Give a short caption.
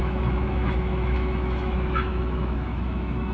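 Heavy diesel engine running steadily.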